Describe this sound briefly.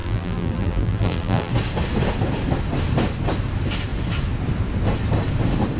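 Union Pacific double-stack intermodal train's container well cars rolling past: steady noise of steel wheels on rail, with repeated clacks as the wheels cross rail joints.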